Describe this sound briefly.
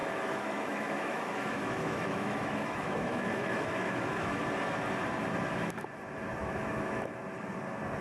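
Haas TL-2 CNC lathe running with its spindle turning: a steady machine whir with several held tones.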